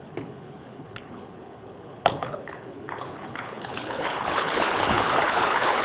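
A sharp cue strike on the cue ball about two and a half seconds in, followed by a few lighter ball clicks, then audience applause that builds and swells into the loudest part.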